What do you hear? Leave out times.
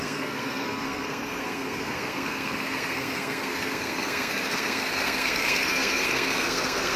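Diesel engines of heavy earthmoving machinery, a bulldozer and dump truck, running steadily.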